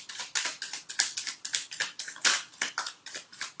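A deck of Animal Spirit oracle cards being shuffled by hand, the cards slapping and clicking together in a quick steady run of about five or six strokes a second.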